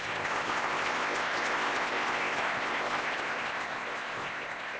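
Applause from many hands, coming in sharply just after the start, holding steady, then slowly fading out near the end.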